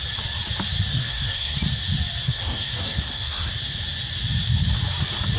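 Steady high-pitched drone of forest insects in several constant bands, over an uneven low rumble.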